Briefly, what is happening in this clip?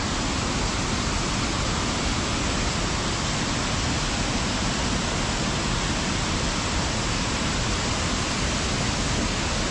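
Muddy floodwater rushing in a rain-swollen mountain stream, with runoff pouring off the rock face into it: a steady, loud rushing noise.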